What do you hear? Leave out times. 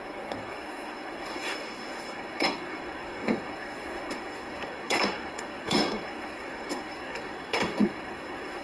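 Sparse metal clicks and clinks of a wrench and bolt hardware as a quarter-inch bolt is tightened on a tail-light antenna mount bracket.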